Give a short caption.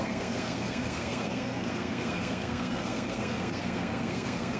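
Reef aquarium's water circulation running: a steady rush and trickle of moving water over a low, even pump hum, with a few faint ticks.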